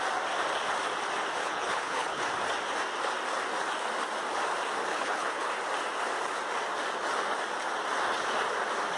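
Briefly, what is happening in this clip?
Audience and performers applauding together, a steady, dense clapping that holds for the whole stretch.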